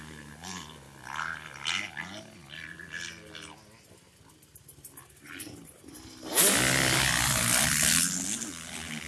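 Motocross bike engines revving up and down as riders work around a dirt track. About two-thirds of the way through, one bike passes close and is loudest, its engine rising in pitch as it accelerates, then fading away.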